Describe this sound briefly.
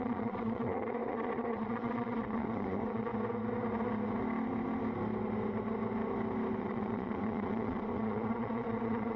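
FPV quadcopter's motors and propellers buzzing steadily, picked up by the drone's onboard camera, the pitch wavering up and down with the throttle.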